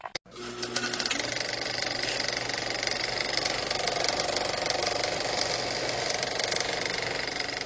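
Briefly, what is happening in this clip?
Scattered sharp clicks.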